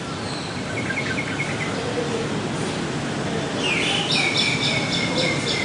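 A small bird chirping in quick repeated notes: a short, faint run about a second in, then a louder run of about eight notes, roughly four a second, from about three and a half seconds in, over a steady outdoor background hum.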